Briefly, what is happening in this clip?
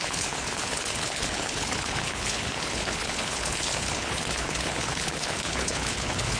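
Light drizzle falling steadily, many small drops ticking on surfaces.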